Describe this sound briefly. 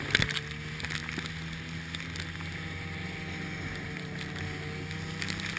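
Polaris Indy Widetrak snowmobile's two-stroke engine running under way.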